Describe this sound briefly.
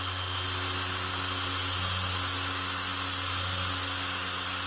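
Dual-action polisher running steadily with an orange pad buffing scratch-remover compound into car paint: a continuous, even motor hum with no change in speed.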